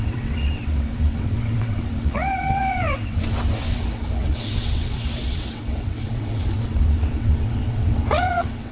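Cat meowing twice: a drawn-out meow that rises and falls about two seconds in, and a shorter one near the end.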